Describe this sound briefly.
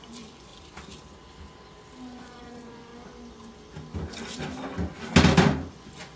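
Brake drum and wheel hub being turned and scrubbed in a metal parts-washer tub: irregular clanks and knocks of metal parts against the tub.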